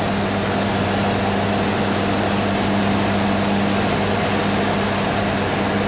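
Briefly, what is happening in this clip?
Aeropro Eurofox light aircraft's engine and propeller running steadily in flight, heard from inside the cockpit: a constant low hum with a hiss of air noise over it.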